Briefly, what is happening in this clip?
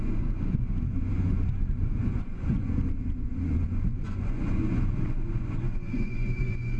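Toyota Land Cruiser FJ40's engine working at low revs under load while crawling up a rock ledge, the revs rising and falling with the throttle.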